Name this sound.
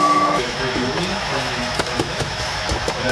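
motor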